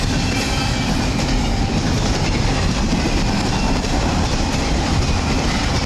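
Intermodal freight cars loaded with semi-trailers rolling past close by, with a loud, steady rumble and rattle of steel wheels on the rails.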